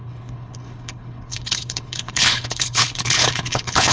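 A shiny foil trading-card pack wrapper being torn open and crinkled by hand. A rapid, uneven run of crackling rips starts about one and a half seconds in and keeps going, loudest near the end.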